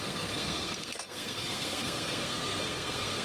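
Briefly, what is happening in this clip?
Large Mattison surface grinder running under power: a steady mechanical whir and hum, with three brief dips in level.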